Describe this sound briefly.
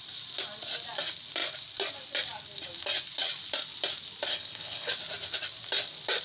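Chopped garlic sizzling steadily in hot oil in a metal wok.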